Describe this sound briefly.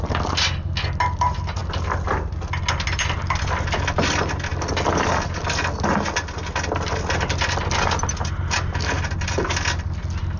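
Steel tie-down chains clinking and rattling as they are handled and hooked on a wooden trailer deck, in many short irregular clanks and scrapes, over a steady low hum.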